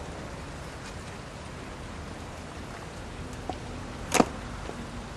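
A few light plastic clicks and one sharper knock about four seconds in as PVC irrigation pipes and fittings are handled and fitted together, over a steady background hiss.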